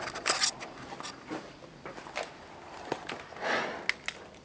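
Scattered footsteps and scuffs with a few sharp clicks, and a short rustle near the end.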